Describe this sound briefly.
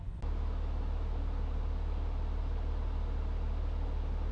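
Steady rumble of a school bus's engine and road noise heard from inside the moving bus, loud and low.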